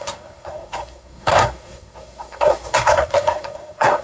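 Small objects being handled and set down on a hard surface: a few scattered knocks and clicks, the loudest about one and a half seconds in, a short cluster around three seconds, and a sharp click near the end.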